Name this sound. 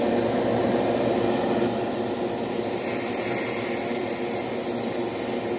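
airbrush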